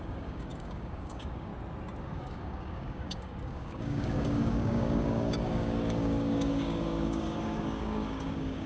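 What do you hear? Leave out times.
Steady outdoor traffic hum with scattered light clinks of cutlery on plates.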